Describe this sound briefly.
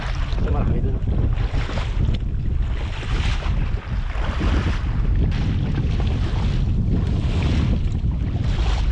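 Wind buffeting the microphone in a steady low rumble.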